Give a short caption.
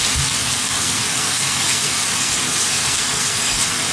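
Thin slices of marbled beef sizzling in a sukiyaki pan.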